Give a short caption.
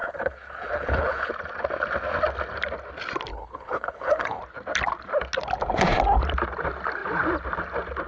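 Water sloshing and splashing around a kayak as it is tipped over in shallow water, with knocks and scrapes against the hull and rumbling on the bow-mounted camera.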